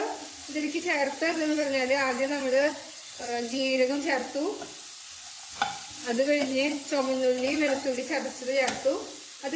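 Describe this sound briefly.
A spatula scraping and stirring jackfruit seeds frying in a nonstick pan, each stroke giving a squeaky scrape over a light sizzle.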